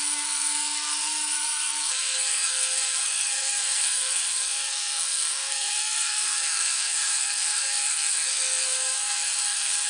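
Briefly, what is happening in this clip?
Electric angle grinder with an abrasive wheel running against rusty steel, stripping off the rust: a steady whirring whine that wavers in pitch as the wheel is pressed to the metal.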